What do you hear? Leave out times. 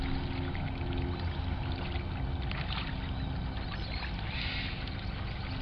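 Ducks paddling and bathing in shallow pond water: faint, soft splashing over a low steady rumble.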